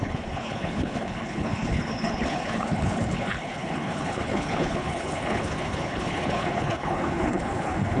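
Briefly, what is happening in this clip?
Y class diesel-electric shunting locomotive running steadily, its engine note held at an even pitch.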